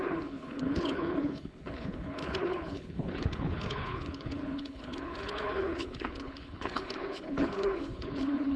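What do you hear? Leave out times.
Mountain bike in motion: a tyre and drivetrain hum that rises and falls in pitch with speed over the pump track's rollers, with frequent knocks and rattles from the bike.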